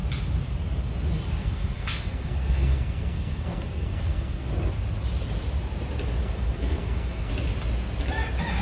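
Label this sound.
rooster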